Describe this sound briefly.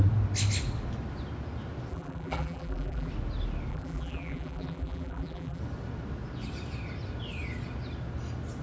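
Small birds chirping.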